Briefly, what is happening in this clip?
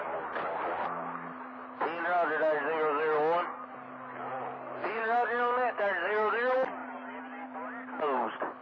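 CB radio receiving channel 28 skip: a dense, noisy wash of garbled, overlapping transmissions from distant stations.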